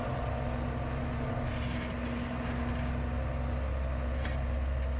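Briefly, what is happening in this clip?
John Deere 6506 tractor engine running with a steady low rumble, heard from the back of the slurry tanker, with a few sharp knocks and rattles from the tanker.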